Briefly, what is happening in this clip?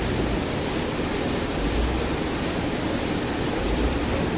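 Vacuum pumps of a Laguna SmartShop 1 CNC router running with a steady rushing noise.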